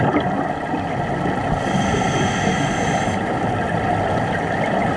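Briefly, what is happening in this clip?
Scuba regulator breathing heard underwater.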